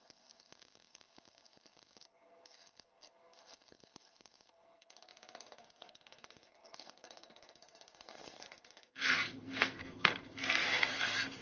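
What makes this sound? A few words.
metal latch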